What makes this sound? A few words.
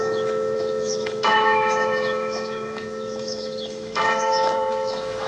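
church bell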